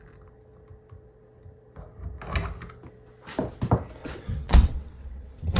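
A few knocks and thuds about a second apart, after about two seconds of near quiet, as a wooden cabinet door under a kitchen island is handled and pulled open. The last knocks are the heaviest.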